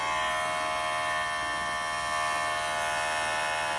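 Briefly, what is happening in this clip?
Electric pet hair clippers running with a steady hum full of evenly spaced overtones, shaving a kitten's belly fur.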